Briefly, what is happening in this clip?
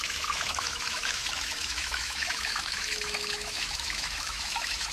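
Steady trickling water, with a low rumble underneath.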